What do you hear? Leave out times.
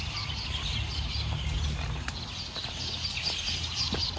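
Footsteps on a wet dirt forest path, with faint bird chirps in the background and a steady low rumble on the microphone.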